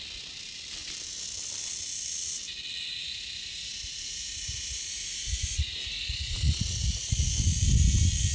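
A steady, high-pitched insect chorus shrilling in a coffee plantation, its pitch shifting a little twice. Low thuds of footsteps come in during the second half.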